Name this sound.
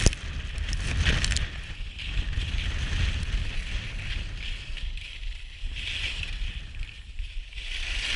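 skis on snow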